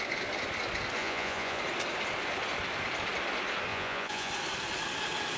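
Ride-on miniature live-steam locomotives running on a small-gauge track: a steady, noisy rush of running gear and steam with no clear beat. About four seconds in the sound changes abruptly to another locomotive.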